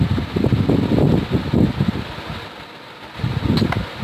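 Irregular low rustling and rubbing noises as a plastic tube of aloe vera gel is handled and squeezed over a bowl, easing off briefly about three seconds in.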